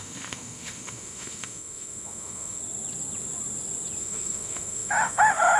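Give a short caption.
A steady, high insect drone of crickets or cicadas.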